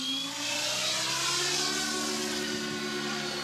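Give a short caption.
Synergy E7SE electric RC helicopter spooling up.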